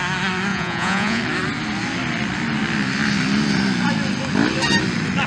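Dirt bike engines revving up and down as motorcycles race around a dirt track, the pitch rising and falling through the corners.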